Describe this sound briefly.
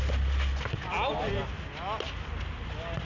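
Nohejbal (futnet) ball being kicked, headed and bouncing on a clay court.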